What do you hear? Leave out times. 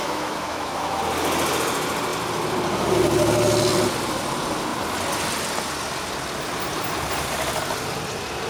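Cars, Porsche 911s among them, driving past one after another, each engine growing louder and fading as it goes by.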